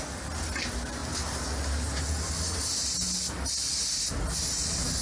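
Air hissing out of a punctured Bridgestone Battlax motorcycle tyre as pliers work the embedded object in the tread. A click comes at the start, and the hiss grows stronger about halfway through in a few spurts.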